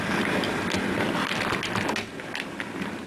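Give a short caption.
Model EWS Class 66 diesel locomotive and its wagons running along the model track: a low motor hum with wheels rattling and clicking over the rails.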